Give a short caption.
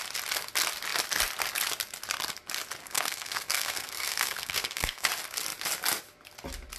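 Thin plastic grocery bags and packets crinkling and rustling as they are handled and groceries are pulled out.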